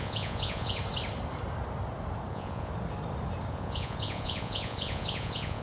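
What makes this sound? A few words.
bird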